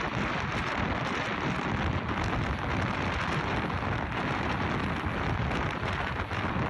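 Aerosol spray paint can hissing as it paints onto a concrete wall, mixed with wind rumbling on the microphone.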